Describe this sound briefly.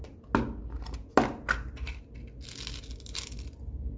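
Small plastic containers handled and beads and sprinkles poured into a glass dish of slime: scattered clicks and knocks.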